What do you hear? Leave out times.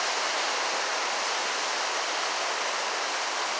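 Pacific Ocean surf breaking on a sandy beach.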